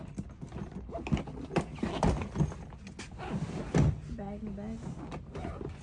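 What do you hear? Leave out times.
A hard-shell suitcase being handled: knocks and clicks as it is tipped over and laid flat.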